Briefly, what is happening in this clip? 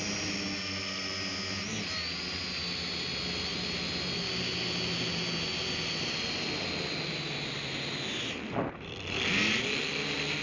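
Cheap toy drone's electric motors and propellers whining steadily, heard up close through its own onboard camera, the pitch dipping and recovering several times as it flies out of control beyond radio range.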